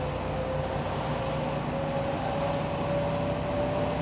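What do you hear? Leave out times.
Semi truck running at freeway speed, heard from inside the cab: steady engine and road rumble with a whine that slowly rises in pitch.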